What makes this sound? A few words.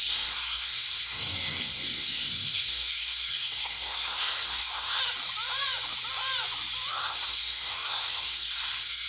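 baby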